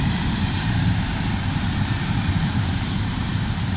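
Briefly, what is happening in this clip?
CSX double-stack intermodal freight train rolling past on the rails.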